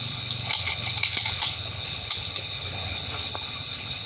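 A quick string of about six sharp pistol shots from a CZ 75 SP-01 Shadow 9 mm, all within about two seconds.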